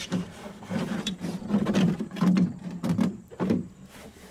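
Plastic shroud of a mid-1990s Coleman rooftop air conditioner being lifted and slid off the unit, giving a series of irregular scrapes and knocks.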